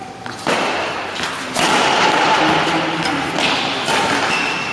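Badminton rackets striking the shuttlecock during a doubles rally: two sharp smacks, the first under a second in and the second about a second later, over steady hall noise.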